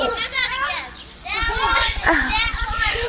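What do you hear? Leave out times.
Excited, high-pitched children's voices calling out during rough-and-tumble play.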